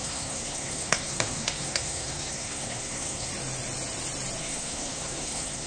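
Onions, peas and other vegetables with freshly cracked eggs frying in oil in a non-stick pan: a steady, even sizzle. A few light ticks come between one and two seconds in.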